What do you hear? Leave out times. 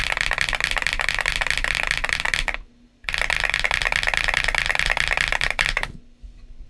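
Fast typing on a GAS67 mechanical keyboard with MMD Princess Tactile 60 g switches and SA-profile ABS keycaps.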